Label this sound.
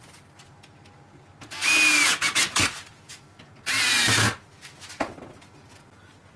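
drill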